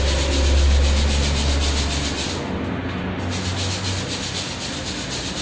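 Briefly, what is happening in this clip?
Dry dal rattling and rustling in a steel sieve as it is shaken back and forth over a stainless-steel bowl to sift out dust and grit: a continuous gritty rubbing sound.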